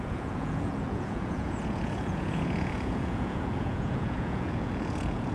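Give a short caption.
Distant jet airliner engine noise: a steady rumble with faint tones that drift slowly in pitch, over a hiss of wind and background noise.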